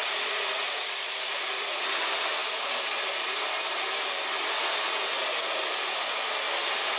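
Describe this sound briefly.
Vax Mach Air Revive upright bagless vacuum cleaner running steadily on a low-pile rug, with its motor and spinning brush bar.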